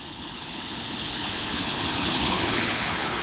Sound effects > Vehicles
The sound of a car/cars passing. Recorded in Tampere on iPhone 14 with the Voice Memos app. The purpose of recording was to gather data from vehicles passing by for a binary sound classifier.